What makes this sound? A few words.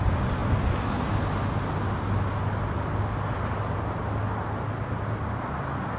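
road traffic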